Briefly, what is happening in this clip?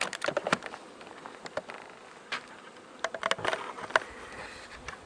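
Honeybees from a large colony in a shed wall, flying about and buzzing, heard as many short, sharp buzzes as single bees pass close by.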